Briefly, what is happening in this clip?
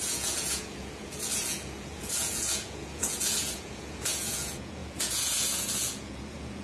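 Electric arc welding on steel.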